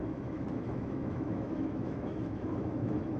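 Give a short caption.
Electric tram built in 1904, heard from inside the car while it runs at medium speed: a steady running rumble with occasional clicks.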